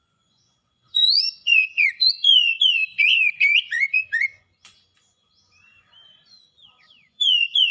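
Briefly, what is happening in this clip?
Oriental magpie-robin singing.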